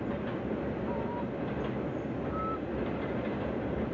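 Freight cars rolling across a steel truss railroad bridge, a steady rumble with faint clicks of wheels over the rails. A few short, high squeaks come through at intervals.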